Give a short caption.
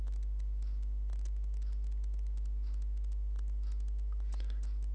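Steady electrical mains hum with a ladder of higher overtones, and faint, irregular light clicks of typing scattered over it.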